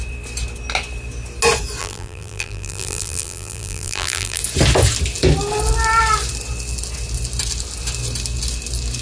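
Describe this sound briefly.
Bacon grease and melting butter sizzling in a nonstick frying pan on a stove.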